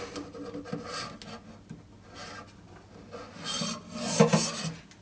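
A new rubber O-ring being worked onto the metal swivel spout of a kitchen mixer tap, scraping and rubbing against the metal as a small flat-bladed screwdriver eases it into place. The scraping comes in two spells, a short one at the start and a louder one about four seconds in.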